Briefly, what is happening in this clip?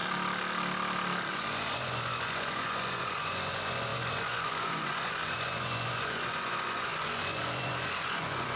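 KIMO cordless reciprocating saw, fitted with an 18-teeth-per-inch metal-cutting blade, sawing steadily through a metal pipe.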